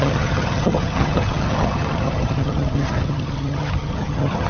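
Two-wheel-drive Sprinter van driving over a rough off-road track. The engine hums steadily, and a few short knocks and rattles come from the bumps, the sharpest about a second in.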